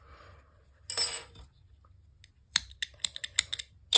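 Yarn rustling briefly as it is drawn through while tying off, then a quick run of about ten light clicks and taps from a crochet hook and scissors being handled on a wooden table.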